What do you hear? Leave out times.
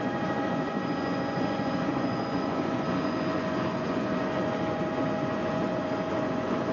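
Helicopter engine and rotors heard from inside the cabin during lift-off and low flight: a loud, constant drone with several steady whining tones over it.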